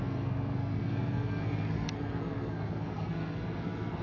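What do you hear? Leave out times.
Cat 140M Series 2 motor grader's diesel engine running steadily while grading dirt.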